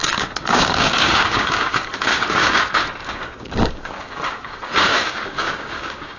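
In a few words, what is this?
packaging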